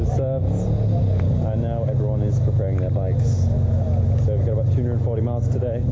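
Motorcycle engines idling with a steady low hum while people talk over them.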